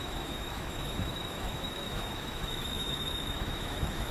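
Steady hiss of heavy rain over a flooded street, with low rumbling and a thin, steady high-pitched whine.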